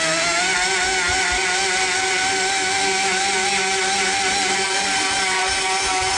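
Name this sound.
orbital sander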